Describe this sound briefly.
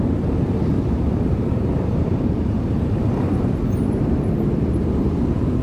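Steady rush of wind and road noise on a camera microphone riding on a moving motorcycle, dense and unbroken, with no distinct engine note standing out.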